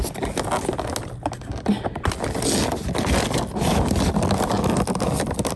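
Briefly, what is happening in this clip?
Scissors snipping at a doll's box packaging, with cardboard and plastic rustling and scraping as the doll is worked loose. A few sharp clicks stand out.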